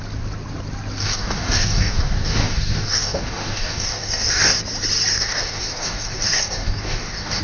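A boat engine running steadily with a low drone, with short bursts of water splashing over it.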